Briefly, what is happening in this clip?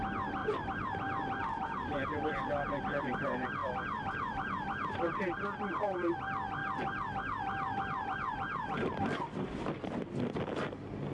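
Police cruiser siren in a rapid rising-and-falling yelp during a pursuit, heard from the patrol car's dash camera.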